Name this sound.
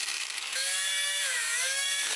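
power drill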